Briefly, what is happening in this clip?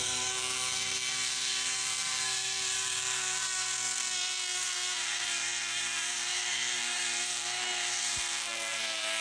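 Modified International Cub Cadet garden pulling tractor's engine running at high revs under load as it drags a weight-transfer sled.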